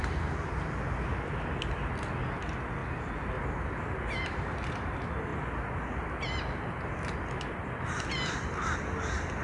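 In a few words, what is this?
bird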